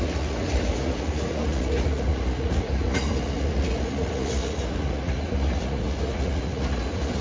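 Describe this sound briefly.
Ballast train wagons rolling past: a steady low rumble of wheels on rail.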